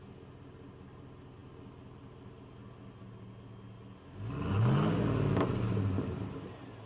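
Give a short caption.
1999 Chevrolet Silverado's 5.3L LM7 V8 free-revving through a Cherry Bomb Extreme single-chamber muffler: throttle blips and a run of quick revs, falling back to a steady idle between them.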